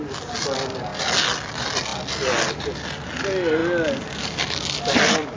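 Elastic adhesive bandage being pulled off its roll and wrapped around a taped knee, giving a few short ripping bursts. Voices talk in the background.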